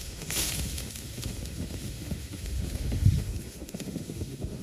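Wood campfire burning and crackling, with a brief hiss about half a second in and a low thump a little after three seconds.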